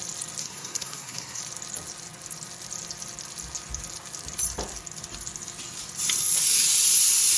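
Butter and olive oil crackling faintly in an Instant Pot's stainless steel inner pot on high sauté, with a couple of dull knocks near the middle. About five and a half seconds in, a bone-in rib roast goes into the hot fat and a loud, steady sizzle starts as it begins to sear.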